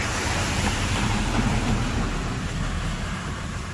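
Steady rushing outdoor background noise with a low rumble underneath and no distinct events.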